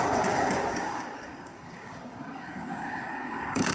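Rustling handling noise that fades, then a sharp double knock near the end: a truck camper's rear entry door shutting.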